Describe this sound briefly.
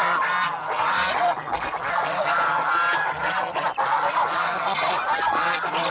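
A flock of white domestic geese honking over one another nonstop, a loud, noisy clamour as they crowd around the feed pans at feeding time.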